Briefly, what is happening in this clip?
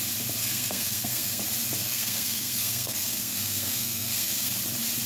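Minced chicken sizzling in a wok while a wooden spatula stirs it, with small scrapes and taps of the spatula on the pan now and then, over a steady low hum.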